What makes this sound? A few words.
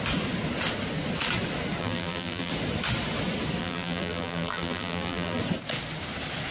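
clicks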